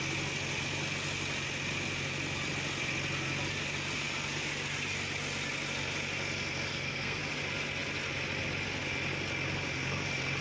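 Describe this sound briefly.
Diesel engine of a JCB 3DX backhoe loader idling steadily, an even low hum with no revving.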